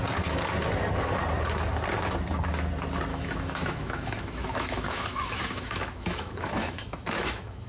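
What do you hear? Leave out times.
Pink plastic bag crinkling and rustling among packing peanuts in a cardboard box as a gauge cluster is unwrapped and lifted out.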